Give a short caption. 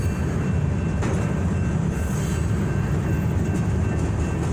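Freight train cars rolling through a grade crossing with a steady, heavy rumble of wheels on rail.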